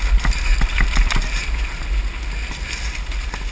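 Mountain bike descending a rough, rocky singletrack: scattered clicks and knocks from the bike jolting over the ground, with wind rumbling on the bike-mounted camera's microphone.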